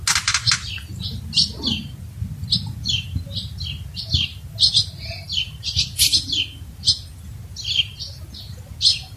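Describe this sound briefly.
Small songbirds chirping faintly, many short, high chirps in quick runs.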